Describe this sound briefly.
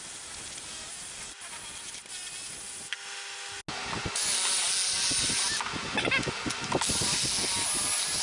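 Abrasive paper on a block rubbed by hand over the rusted cast-iron milling table, a steady scratchy rubbing.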